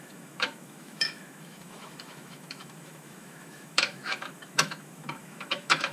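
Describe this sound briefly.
A ratchet clicking in quick runs as a nut is wound onto a motorcycle mainstand pivot bolt.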